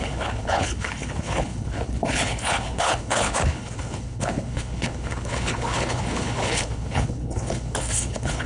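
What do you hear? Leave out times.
Close rubbing, scraping and clicking handling noises.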